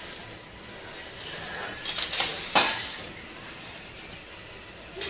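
Cloth rubbing and scrubbing over a granite kitchen countertop as it is wiped, with items on the counter shifted about. A sharp knock of something set down on the counter comes just under two and a half seconds in.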